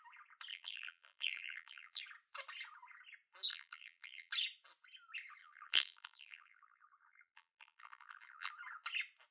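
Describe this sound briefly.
Budgerigars chattering: a dense, continuous run of short chirps and sharp squawks, with softer warbling chatter between them.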